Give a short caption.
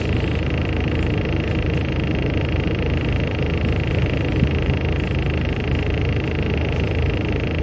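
Steady hum inside a car.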